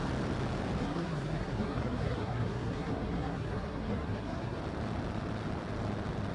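Steady wind rush over an onboard camera on a 48-inch Extreme Flight Edge 540T RC plane, with a low propeller hum that fades as the plane comes in low to land on grass.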